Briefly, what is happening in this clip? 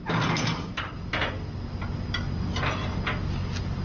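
Flatbed cargo straps and their winch hardware being worked by hand: scattered clicks and rattles.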